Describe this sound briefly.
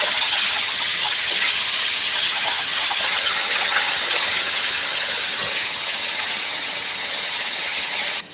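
Kitchen tap running onto green laver seaweed in a stainless mesh strainer as hands wash it to remove impurities.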